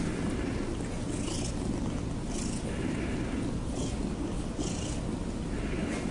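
Domestic cat purring softly and steadily, close up, as it kneads and mouths a hand. Short breathy hisses come every second or so.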